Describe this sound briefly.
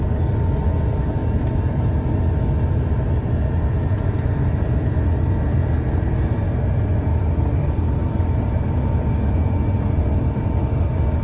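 Jet airliner heard from inside the passenger cabin: a loud, steady low rumble and drone of the engines and airframe, with a few faint steady whining tones above it.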